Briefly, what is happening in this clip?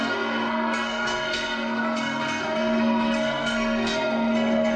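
Large bronze church bells of a basilica bell tower ringing a loud peal heard up close in the belfry: many strokes in quick, uneven succession, each bell's tones overlapping and humming on under the next strikes.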